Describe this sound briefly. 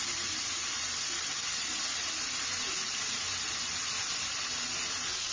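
Mutton kidney pieces sizzling in a metal frying pan.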